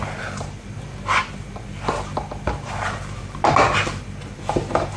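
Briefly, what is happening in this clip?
A wooden spoon scraping and knocking in a coated saucepan as it rubs and mashes a thick barley-flour dough for genfo. The strokes come irregularly.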